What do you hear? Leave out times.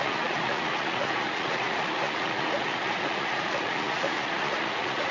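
Steady rushing background noise with no clear source.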